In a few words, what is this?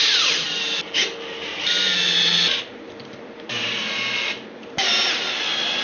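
cordless drill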